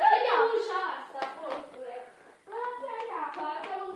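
A young voice making drawn-out vocal sounds without clear words, in two stretches with a short gap between, with a few light taps and clicks among them.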